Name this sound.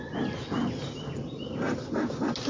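bee smoker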